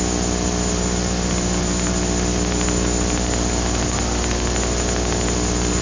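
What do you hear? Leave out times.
Steady electrical mains hum with a layer of hiss, the background noise of an old recording, with no commentary.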